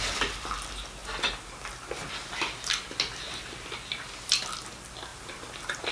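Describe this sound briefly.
A person eating close to the microphone.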